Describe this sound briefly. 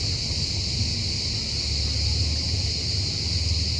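Cicadas singing in chorus: a steady, shrill, unbroken buzz, over a low rumble.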